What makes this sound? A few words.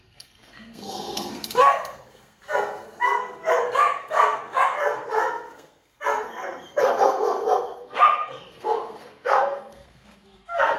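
dog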